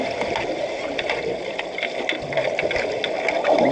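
Underwater sound in a swimming pool during an underwater hockey game: a steady muffled wash of water with irregular sharp clicks and clacks from the play around the camera.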